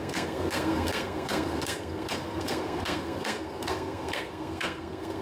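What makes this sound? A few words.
knocking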